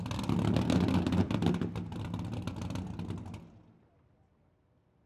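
Skater 438 race boat's 750 hp Sterling engines running at a rough, rapid-firing idle, then cutting off about three and a half seconds in, leaving near silence.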